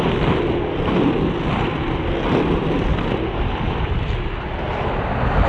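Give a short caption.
FR325 inline skate wheels rolling on rough asphalt.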